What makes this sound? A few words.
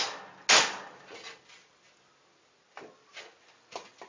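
hammer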